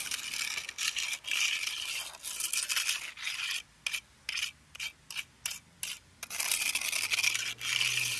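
A trowel scraping across asphalt as it spreads liquid crack filler into a driveway crack. Long scrapes at first, then a run of short quick strokes with pauses in the middle, then long scrapes again.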